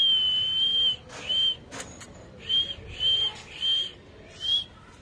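A person whistling to call a puppy: one long, steady, high whistle, then five short whistles at the same pitch, the last one rising slightly. There is a single sharp click about two seconds in.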